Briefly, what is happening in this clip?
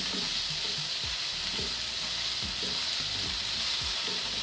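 Chopped spring onion frying in hot oil in a wok: a steady sizzle, with a spatula scraping and knocking against the pan as it is stirred.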